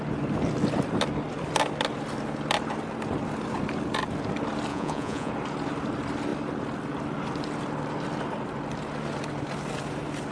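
Marine engine droning steadily over wind and water noise, with a few sharp clicks about one to four seconds in.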